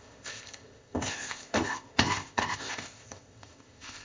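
A slotted spoon scraping and scooping fried urad dal, coriander seeds, curry leaves and dried red chillies out of a non-stick pan and onto a steel plate. About five short scrapes come in the first three seconds, over a faint sizzle of hot oil, and it is quieter near the end.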